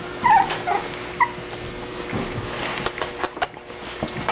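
Lhasa Apso puppies, about eight weeks old, giving a few short high whimpers in the first second and a half. Several sharp clicks follow near the end.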